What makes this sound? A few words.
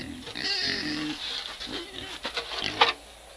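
roofing sheets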